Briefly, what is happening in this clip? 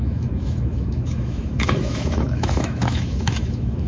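Spice containers handled and shaken over a chicken while seasoning it: scattered light clicks and rattles.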